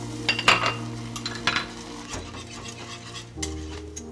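A wire whisk stirs and scrambles eggs in a small saucepan, scraping and tapping sharply against the metal. The loudest tap comes under a second in. Underneath is a light sizzle of egg cooking in butter.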